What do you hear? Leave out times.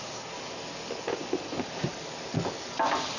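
Oil, chicken drippings and flour sizzling gently in a roasting pan over a low gas flame as a roux begins to cook.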